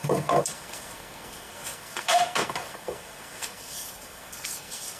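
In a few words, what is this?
wooden handle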